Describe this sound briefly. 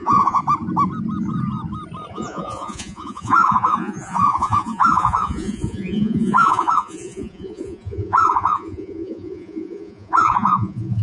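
Zebra dove (perkutut) cooing.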